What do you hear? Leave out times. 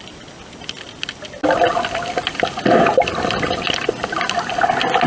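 Underwater sound picked up through an action cam's waterproof housing.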